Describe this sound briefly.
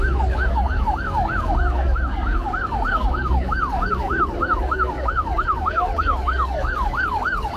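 Emergency vehicle siren on the yelp setting.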